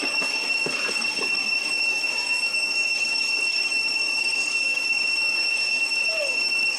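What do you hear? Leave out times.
Insects droning in a steady high-pitched tone.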